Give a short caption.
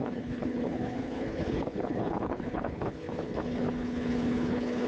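Ferris stand-on mower's engine running steadily under load while mowing, blades cutting grass.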